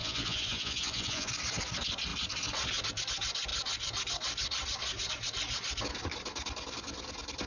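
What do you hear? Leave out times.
Sandpaper rubbed by hand over a bare cast-metal sewing machine body in quick back-and-forth strokes, taking off the old paint.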